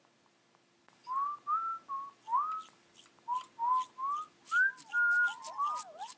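Soft whistling of a tune in short notes, several of them sliding upward in pitch, starting about one and a half seconds in.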